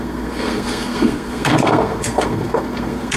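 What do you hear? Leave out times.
Scattered clicks and light knocks of a hand tool and small screws against the hard plastic of a dishwasher sump, a few at a time with quiet gaps between.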